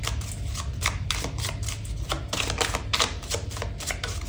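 A deck of tarot cards being shuffled and handled: soft, irregular flicks and clicks, several a second.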